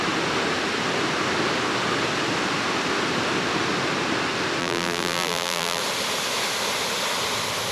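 Waterfalls pouring down a cliff face: a steady, even rush of falling water.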